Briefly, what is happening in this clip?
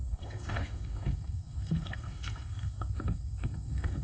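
Scattered knocks and clunks, a dozen or so sharp ones, over a low rumble, with a steady high insect drone behind.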